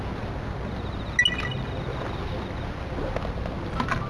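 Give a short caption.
Steady outdoor wash of sea and wind at a concrete seawall at night. A few sharp, ringing clinks cut through it.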